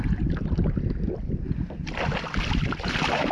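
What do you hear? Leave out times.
Wind buffeting the microphone with a constant low rumble, with water lapping around a kayak.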